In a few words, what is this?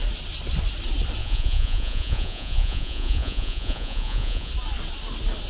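insects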